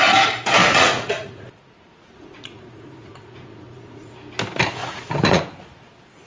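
Dishes clattering at a stainless-steel sink for about two seconds, then a faint steady hum, and two short knocks about four and a half seconds in as plates are handled in a plastic dish drainer.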